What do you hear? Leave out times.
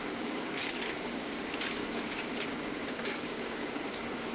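Interior of a moving 1999 first-generation Nova Bus LFS: a steady rush from the rooftop air-conditioning fans running on full, with scattered rattles and clicks from the bus body.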